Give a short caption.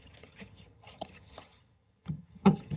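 Footsteps and knocks of someone moving about on an aluminium plate boat.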